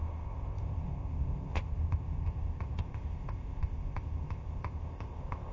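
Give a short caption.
In-cabin sound of a Fiat Toro Volcano's 2.0 turbo-diesel four-cylinder driving on the highway: steady engine drone with road and tyre rumble, easing off at times.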